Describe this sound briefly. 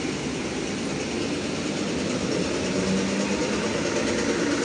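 A four-car ER9M electric multiple unit rolls steadily past close by, with the noise of its wheels running on the rails.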